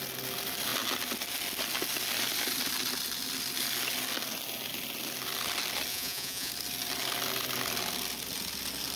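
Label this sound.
vacuum cleaner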